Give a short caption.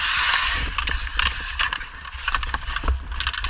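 Ice hockey play heard from a body-worn GoPro: a steady wind rumble on the microphone, skate blades scraping and carving the ice, and many sharp clicks of sticks hitting the puck and the ice.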